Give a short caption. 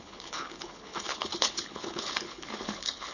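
Plastic mailer bag and bubble wrap crinkling as they are cut with scissors and pulled open by hand. It is a run of short crackles.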